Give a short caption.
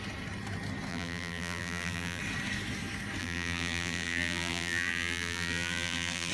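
Kato N scale model locomotive running on the track under a Kato Power Pack Standard S: its small electric motor whines over a hiss of wheels on rail.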